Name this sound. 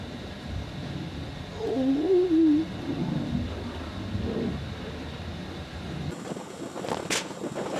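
human voice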